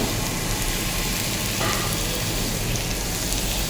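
Sliced mushrooms and chopped onion sizzling in oil in a frying pan, a steady, quiet sizzle.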